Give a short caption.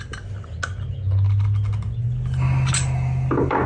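Clicks and light clatter of a Spuhr G3 rifle stock assembly, its stock adapter and buffer tube, being handled and fitted together.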